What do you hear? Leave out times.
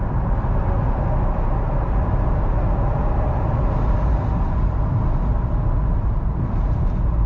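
A car driving along a motorway: steady road and engine noise with a heavy low rumble.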